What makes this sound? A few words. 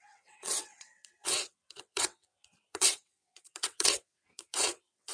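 file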